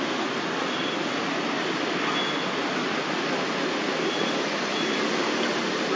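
Steady outdoor background noise, an even hiss, with faint short high chirps every second or two.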